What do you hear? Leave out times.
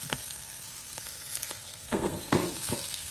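Steaks frying in butter in a cast-iron skillet over a campfire: a steady sizzle with scattered sharp pops of spattering fat.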